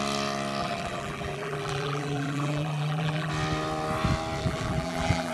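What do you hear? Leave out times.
Saito 100 four-stroke glow engine of a large radio-controlled J3 Cub at high throttle during takeoff.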